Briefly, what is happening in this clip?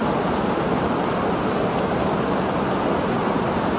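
Heavy rain falling steadily in a thunderstorm, a dense, even hiss.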